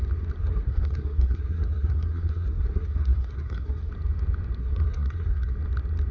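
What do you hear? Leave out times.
Heavy rainstorm: a loud, steady low rumble with many scattered sharp ticks of raindrops.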